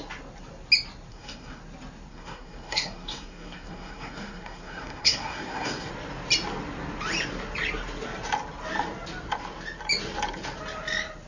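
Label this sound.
canary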